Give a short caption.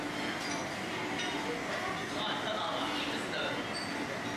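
Busy breakfast-room din: a steady wash of indistinct chatter with crockery and cutlery clinking throughout.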